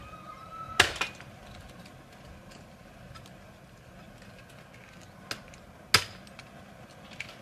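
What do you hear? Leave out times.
Hatchet splitting wood on a log chopping block.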